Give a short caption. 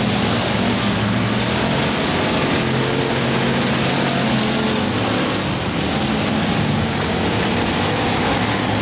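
Dirt-track stock cars' engines running steadily as the cars lap the oval, several engine notes overlapping with little change in pitch.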